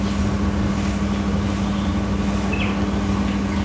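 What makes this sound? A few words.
hum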